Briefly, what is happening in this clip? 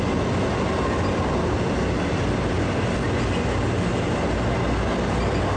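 Intermodal freight train cars rolling past, steel wheels on rail making a steady, loud rumble with a rapid run of clicking from the wheels.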